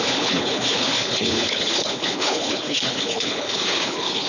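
Knife clicking and clinking on a cutting board and dishes as fruit is cut, in scattered, irregular strokes, with one dull thump about one and a half seconds in.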